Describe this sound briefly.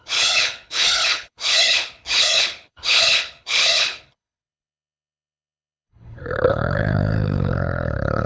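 Sulphur-crested cockatoo calling.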